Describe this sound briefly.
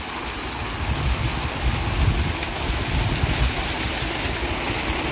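A small stream splashing down over rocks into a pond, a steady rush of water.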